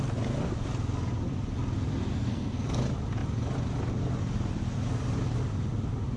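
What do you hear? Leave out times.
ATV engine running steadily under way on a muddy trail, with a few brief louder rushes of noise over it.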